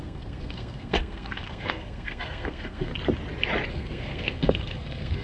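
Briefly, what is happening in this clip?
Soapy water sloshing and splashing as a wash mitt is worked over a car's body and dunked in buckets during a hand wash, with scattered light knocks and clicks.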